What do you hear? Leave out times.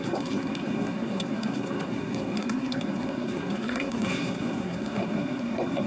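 Water in a plastic bucket lapping, dripping and splashing in small scattered clicks as a Doberman noses and mouths at floating water balloons.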